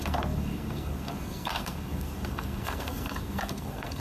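Small plastic toys being handled: scattered light clicks and taps, a few together at the start and then single ones every second or so.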